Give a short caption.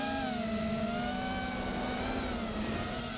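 Walkera F210 quadcopter's brushless motors and HQ 5x4.3x3 tri-blade props whining, the pitch rising and falling constantly with the throttle, dipping away briefly a couple of times, heard from the onboard camera.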